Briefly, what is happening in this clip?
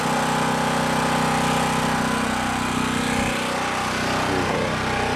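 Champion 3400-watt portable generator's single-cylinder gasoline engine running steadily.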